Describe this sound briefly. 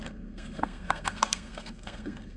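Clear plastic package of a pump-head rebuild kit being handled and opened.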